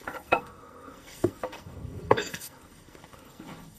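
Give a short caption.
Sharp metallic knocks with a short ringing tone: a copper drift bar being hammered against a Peugeot 205 GTI's passenger driveshaft bearing support to drive it off its locating pins. The blows come in groups.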